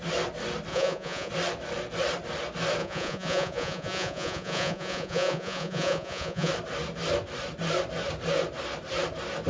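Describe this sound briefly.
Hand saw whose teeth cut on both the push and the pull, crosscutting through wooden table legs clamped side by side.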